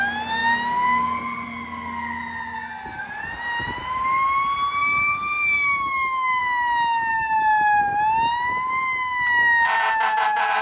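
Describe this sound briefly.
Fire truck sirens.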